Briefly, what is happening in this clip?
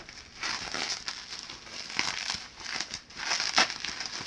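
Bubble wrap and plastic packaging crinkling and rustling as it is handled and pulled apart.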